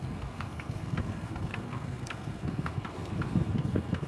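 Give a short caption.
A bicycle being pedalled while it makes an abnormal noise that the rider cannot explain, over wind and road noise.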